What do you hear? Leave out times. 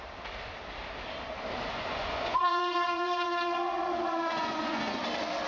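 WAP7 electric locomotive's multi-tone horn sounding three long blasts as it approaches at about 100 km/h. The last blast drops in pitch as the locomotive passes.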